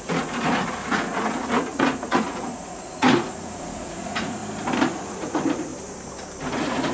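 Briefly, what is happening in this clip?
Steady high-pitched drone of cicadas.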